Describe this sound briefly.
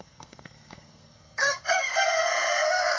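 Rhode Island Red rooster crowing.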